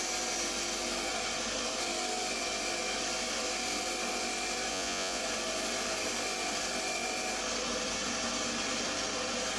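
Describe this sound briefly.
A 6-inch bench grinder running a wire wheel, with an engine valve held against the spinning wire brush to scrub carbon and rust off it. It makes a loud, steady, noisy whir, with a faint motor hum underneath that holds steady throughout.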